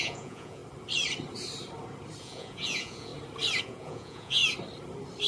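Fledgling bluebird calling: short, high notes that slide downward, repeated roughly once a second, about six in all.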